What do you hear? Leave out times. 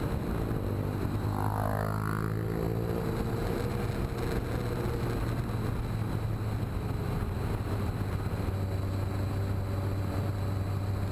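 Motorcycle engine running at road speed, heard from on board with a steady rush of wind and road noise.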